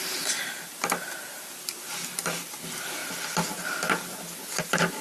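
A handful of small, sharp clicks and taps as rubber-banded wooden pencils are handled and knocked together, with a faint rustle of hands near the start.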